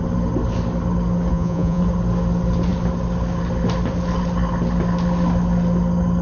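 A steady low hum, unchanging throughout, with a few faint scattered ticks and clicks over it.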